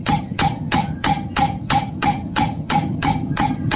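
A screwdriver repeatedly strikes a motorcycle engine valve down onto its seat in the cylinder head, about three sharp metallic taps a second, each with a brief ring. This is valve lapping by impact with coarse grinding paste, seating the valve so the head won't leak compression.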